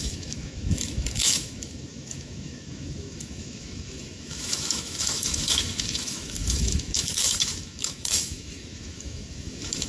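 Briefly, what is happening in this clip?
Thin dry sticks being handled and stood up against each other on leaf litter: scattered light clicks and knocks of stick on stick, with rustling.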